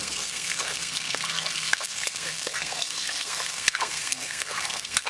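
Eggs sizzling in hot annatto oil in a wok over high heat. A metal ladle scrapes and clicks against the pan as the eggs are stirred and broken up.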